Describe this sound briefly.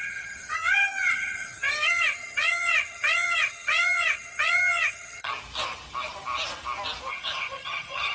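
A run of separate animal recordings.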